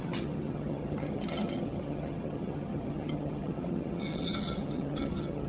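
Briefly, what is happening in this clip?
Light clinks and taps on a ceramic plate as fingers move fenugreek seeds and a hibiscus flower about. A few faint clicks come first.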